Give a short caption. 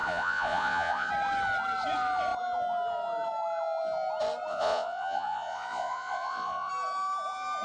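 Several fire engine sirens wailing at once, their pitches rising and falling out of step with each other.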